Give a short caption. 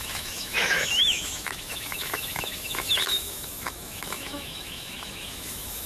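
Outdoor nature ambience.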